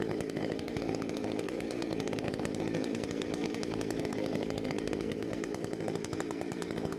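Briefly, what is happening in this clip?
Efco MTH 5600 two-stroke chainsaw idling steadily.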